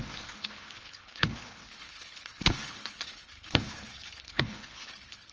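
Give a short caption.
A 12-inch Tramontina machete chopping into a dry fallen maple log.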